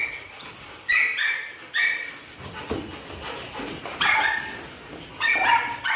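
Pit bull barking excitedly in play: a string of short, high-pitched barks and yips, coming in small clusters with brief pauses between.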